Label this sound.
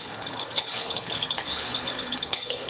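frying oil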